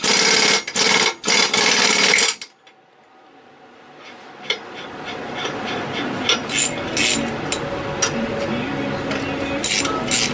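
Impact wrench running in several short bursts, undoing bolts on a small engine's sheet-metal shroud. After a short pause, quieter clicking and scraping follow as fasteners are worked loose by hand.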